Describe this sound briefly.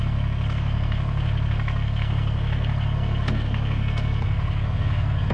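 Kubota BX23S compact tractor's three-cylinder diesel engine running steadily at idle.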